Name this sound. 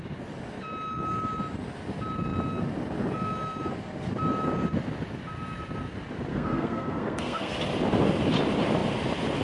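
reach stacker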